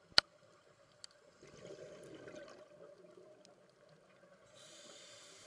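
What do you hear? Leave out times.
Scuba diver breathing through a regulator underwater.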